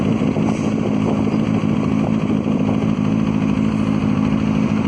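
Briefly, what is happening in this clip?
Diesel locomotive engine running with a steady low drone as a freight train of hopper wagons rolls slowly past.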